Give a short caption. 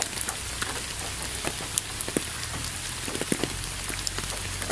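Steady rain.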